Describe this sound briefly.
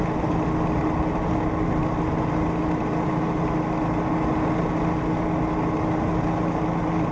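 Homemade rail speeder's small engine running at a steady speed as the cart rolls along the track, one even, unchanging engine note throughout.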